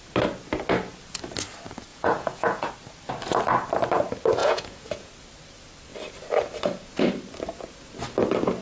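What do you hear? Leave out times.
Hard plastic storage boxes being handled on a tabletop: lids fitted on and pulled off, and boxes knocked together and set down.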